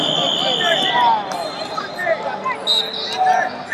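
Rubber-soled wrestling shoes squeaking in many short chirps on the vinyl mat as the wrestlers scramble. A long, steady, high whistle sounds near the start, and a shorter one about three seconds in.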